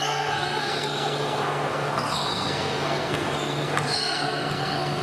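Basketball being dribbled on a hardwood gym floor, with short high sneaker squeaks, echoing in a large hall over a steady low hum.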